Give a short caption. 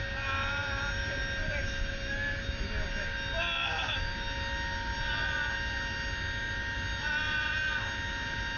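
Steady cabin drone of a Lockheed C-130J's four turboprop engines and propellers in flight, heard inside the cargo hold: a constant low rumble with several unchanging tones over it. Short, faint voices come and go over the drone.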